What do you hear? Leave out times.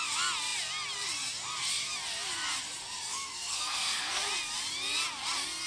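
Several FPV racing quadcopters flying flat out, their brushless motors and propellers whining in overlapping tones that rise and fall constantly as the pilots work the throttle through the turns.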